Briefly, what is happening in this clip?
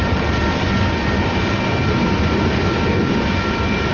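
Freight cars of a manifest train rolling past: a steady rumble of wheels on rail, with several steady high-pitched tones ringing over it.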